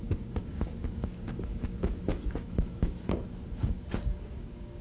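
Writing on a board, heard as a run of irregular light taps and clicks, about three a second, over a faint steady room hum.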